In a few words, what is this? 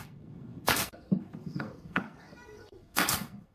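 nail gun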